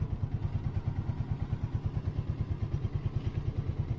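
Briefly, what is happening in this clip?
Honda TMX 125 tricycle's single-cylinder four-stroke engine idling steadily.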